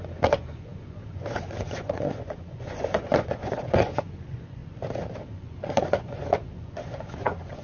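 Cardboard Funko Pop boxes with plastic windows being handled and turned over: scattered taps, knocks and rustles, the loudest a pair of knocks two and a half to three and a half seconds in.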